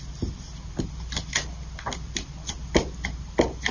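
Glue stick dabbed onto cardstock over and over: a run of faint, irregular taps, a few a second.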